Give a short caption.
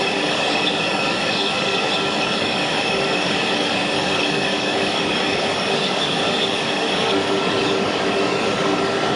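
CNC router spindle running steadily while its tapered carving bit cuts relief into MDF: a continuous whine over a steady machine noise.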